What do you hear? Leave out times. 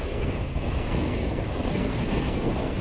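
Wind rushing over the microphone, with mountain bike tyres rolling over a dusty dirt trail.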